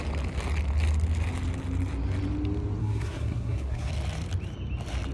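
Wind buffeting a phone's microphone: a steady low rumble with faint handling knocks.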